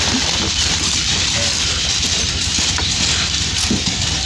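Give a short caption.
Irregular crackling and rustling of dry crop stalks and straw as goats move about on them and pick through them.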